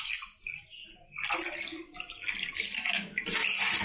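Strained lemon juice poured from a steel bowl into a steel pot of nannari syrup: an uneven splashing trickle of liquid that gets louder near the end as the bowl is tipped further.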